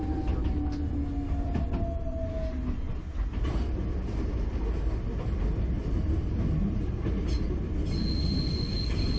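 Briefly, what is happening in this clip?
Enoshima Electric Railway train running with a steady low rumble of wheels on track.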